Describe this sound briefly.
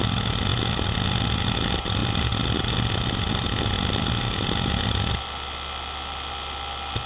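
Hitachi DK228A-65, a three-platter 4200 rpm 2.5-inch laptop hard drive, under a seek benchmark.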